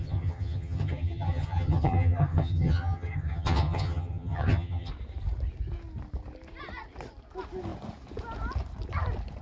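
Lambs and a young goat bleating in short wavering calls, mixed with a person's voice, and a dull thump about two and a half seconds in.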